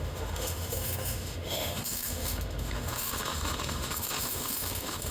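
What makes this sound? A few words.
metal parts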